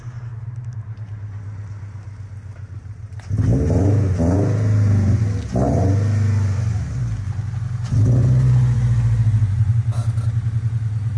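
2022 Toyota GR86's 2.4-litre flat-four idling through catless Tomei unequal-length headers and a Remark muffler delete, then revved in several quick blips from about three and a half seconds in, with a longer rev a little past halfway that settles back toward idle.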